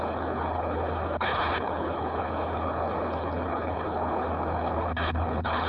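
Radio static hissing steadily from a Raddy RF320 portable radio's speaker, tuned to an empty VHF FM channel near the 146.52 MHz national calling frequency with no station on it. The noise surges louder briefly about one and a half seconds in and several times near the end as the frequency is stepped.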